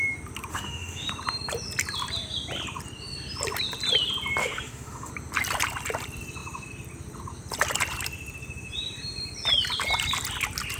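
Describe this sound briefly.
Hand sloshing and splashing in shallow muddy water, in many short irregular splashes.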